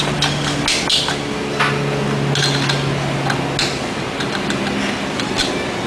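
Irregular metal clicks and taps from an aluminium motorcycle footrest plate and its bolts being handled and fitted against the frame, a dozen or so sharp ticks at uneven intervals.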